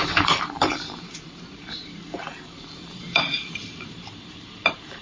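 Metal whisk scraping and clinking against a mixing bowl while stirring brownie batter, busiest in the first second, then two separate sharp clinks about three and a half and five seconds in, the first ringing briefly.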